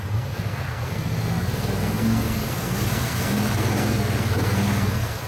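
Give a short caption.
Off-road vehicle's engine revving under load, its pitch rising and falling, with a loud rushing spray of wheels churning through mud.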